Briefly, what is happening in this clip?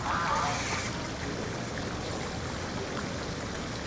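A steady rushing hiss like flowing water.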